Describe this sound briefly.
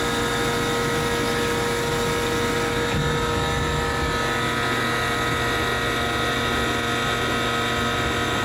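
CNC vertical milling machine's end mill cutting bevels on steel knife blades under flood coolant: a steady spindle and cutting whine with coolant spray.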